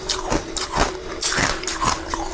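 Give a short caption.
Biting and chewing a frosty block of purple flavoured ice: a dense, irregular run of crisp crunches and crackles.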